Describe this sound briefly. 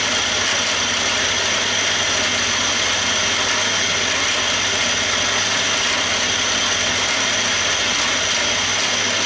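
Milling machine running steadily, a small end mill cutting cross-hatch serration grooves into a metal vise soft-jaw blank.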